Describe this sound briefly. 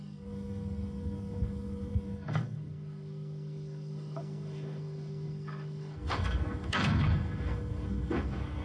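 Low steady hum of room tone.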